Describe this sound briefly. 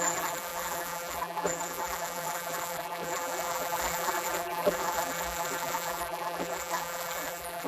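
Bridgeport milling machine's spindle running steadily while a drill bit cuts into 5/8-inch 6061 aluminum plate.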